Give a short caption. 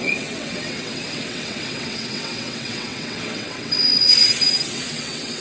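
Steel wheels of heritage passenger carriages rolling slowly past, a steady low rumble.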